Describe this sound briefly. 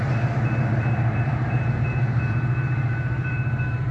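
Metra diesel commuter train running past and away: a steady low engine drone that slowly fades.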